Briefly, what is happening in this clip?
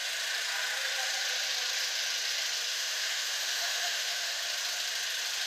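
Jeepney's Mitsubishi 4DR5 four-cylinder diesel engine idling steadily.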